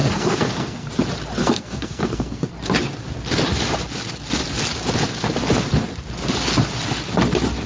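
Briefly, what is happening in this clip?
Cardboard boxes and plastic bags rustling and crinkling as someone rummages through dumpster trash, in a run of short scrapes and crackles.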